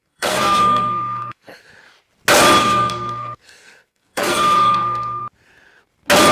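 Sledgehammer blows on a length of old PTO shaft used as a drift to drive a seized rotary-cutter wheel spindle out of its housing. There are four heavy strikes about two seconds apart, and each metallic clang rings on with a clear tone for about a second before cutting off.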